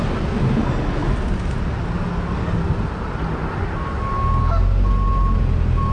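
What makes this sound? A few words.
reversing alarm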